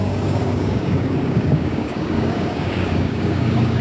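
Steady motor-vehicle traffic noise with a low engine hum.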